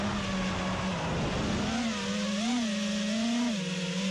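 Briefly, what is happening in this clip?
FPV drone's electric motors and propellers buzzing at a steady pitch.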